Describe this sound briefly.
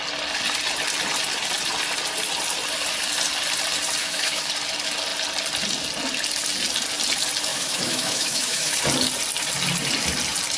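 Semolina puri deep-frying in hot oil in a steel kadai.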